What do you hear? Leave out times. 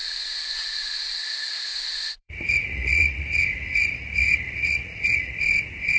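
Night insects.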